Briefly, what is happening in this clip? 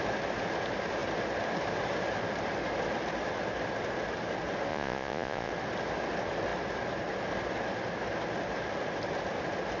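Steady rain pattering on a glass pane, an even hiss of many small drop impacts with no lulls.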